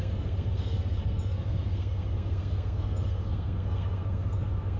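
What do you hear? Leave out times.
An engine idling steadily, a low even rumble, with faint short bird chirps above it.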